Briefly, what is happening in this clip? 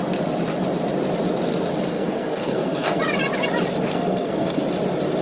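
Arc welding on a steel air-compressor tank: the welding arc crackles and hisses steadily.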